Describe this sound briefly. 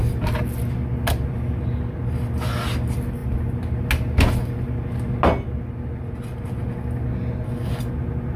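Scattered knocks and clicks of a fish being cut up on a cutting board over a steady low hum.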